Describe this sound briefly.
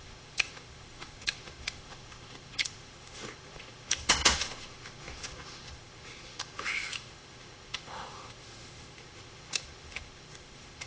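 Eating sounds from a bowl of stew and rice: irregular sharp clicks of a metal spoon and chopsticks against a steel rice bowl and pot, with chewing in between.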